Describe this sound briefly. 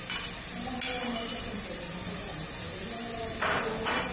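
A metal spoon clinks and scrapes against a plate and an aluminium pot as canned sardines in tomato sauce are scraped into the pot and stirred.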